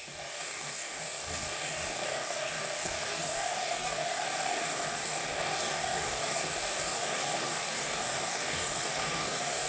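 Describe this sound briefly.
A 3D-printed centrifugal water pump, driven by a 24 V DC drill motor run on 12 V, churns and splashes water, with the motor's whine on top.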